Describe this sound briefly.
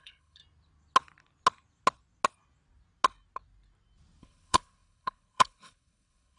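Cleaver chopping on a wooden chopping board.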